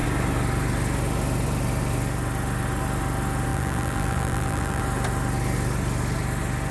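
Service truck's onboard generator and electric air compressor running together: a steady engine hum with a thin whine over it.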